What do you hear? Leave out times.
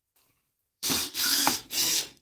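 A run of short power-tool clips split by abrupt cuts.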